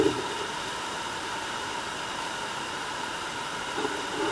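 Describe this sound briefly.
Steady hiss with faint, steady whining tones, the running noise of an underwater camera rig on the seabed.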